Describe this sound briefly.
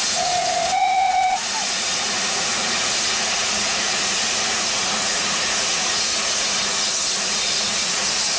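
Steam locomotive hissing loudly and steadily with steam escaping.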